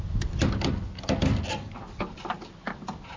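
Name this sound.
ratchet strap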